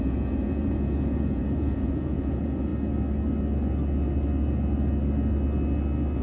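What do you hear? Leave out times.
Aircraft cabin noise heard from inside the plane: a steady, loud low roar of the engines and rushing air, with a constant whine of several steady tones on top.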